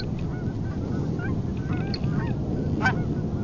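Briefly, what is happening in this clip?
A flock of Canada geese calling in flight, many short honks and clucks overlapping, with a few louder honks among them. A steady low rumble runs underneath.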